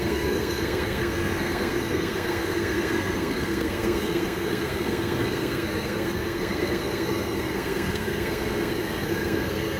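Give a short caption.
Steady sizzling of onion bhajia deep-frying in a large kadai of hot oil, mixed with the running noise of road traffic.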